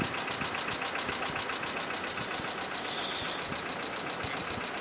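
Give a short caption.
A motor running steadily, with a fast, even ticking.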